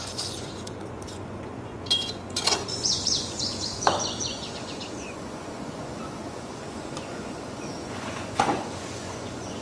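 A few light clicks and taps as hardened sugar-painting pieces and utensils are handled over a marble slab, over a steady low hum. About two and a half seconds in there is a short run of quick, high, falling chirps.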